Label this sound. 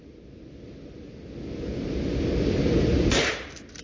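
rifle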